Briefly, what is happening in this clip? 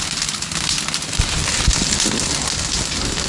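Open fire of dry palm fronds crackling, with many irregular sharp snaps and pops.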